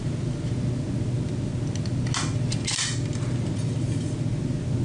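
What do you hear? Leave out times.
Metal pole caddy tubes being handled and fitted together: a few light clicks.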